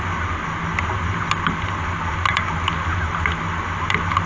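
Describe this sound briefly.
Steady running water with many irregular sharp ticks and small splashes, typical of a full mountain stream.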